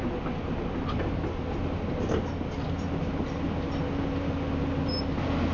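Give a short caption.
Van driving along a rough dirt track: a steady low engine drone under continuous road rumble, with short knocks and rattles from the body as it goes over the bumps.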